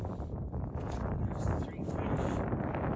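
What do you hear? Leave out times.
Wind buffeting the phone's microphone: a loud, steady rumbling rush with scattered short clicks and crackles.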